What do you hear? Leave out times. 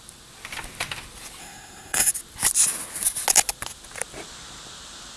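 A cat's claws scratching and scraping at a wooden door in short bursts, with a few sharp clicks in between.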